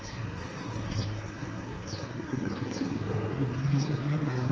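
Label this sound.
pigeon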